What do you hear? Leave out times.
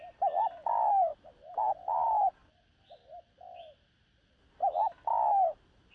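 Spotted dove giving its excited 'thúc gù' cooing.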